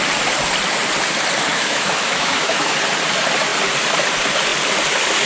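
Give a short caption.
A small headwater brook running over stones, a steady rush of flowing water.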